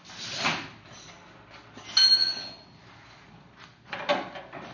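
Handling noises: rustling and knocks, with a brief ringing clink about two seconds in.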